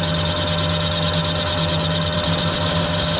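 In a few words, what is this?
lathe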